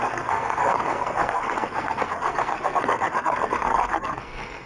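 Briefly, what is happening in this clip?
Water sloshing in a plastic gold pan that is shaken hard under water in a tub, with a gritty crackle of sand swirling inside the pan.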